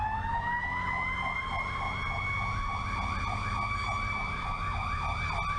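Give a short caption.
Fire truck siren wailing, heard from inside the cab over the truck's engine.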